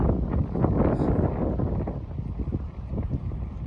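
Wind buffeting the microphone: a loud, gusting low rumble that eases off about halfway through.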